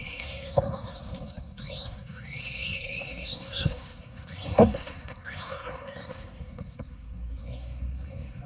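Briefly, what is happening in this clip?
Arrma Big Rock RC monster truck, converted from a Senton, driving over grass: its electric motor and drivetrain whine rises and falls in pitch with the throttle. Several sharp knocks come as the truck bounces and lands.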